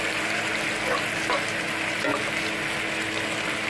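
Sliced onions sizzling in hot oil in a nonstick kadhai while a spatula stirs them, softening but not yet browning. A few light knocks of the spatula against the pan come through, the loudest a little past two seconds in.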